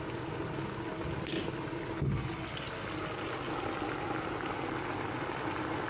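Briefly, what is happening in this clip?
Eggs and tomato slices frying in oil in a pan: a steady sizzle.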